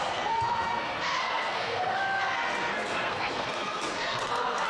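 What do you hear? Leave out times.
Basketball dribbled on a hardwood gym floor, a few low thumps, under a steady babble of spectators' voices and shouts echoing in the gym.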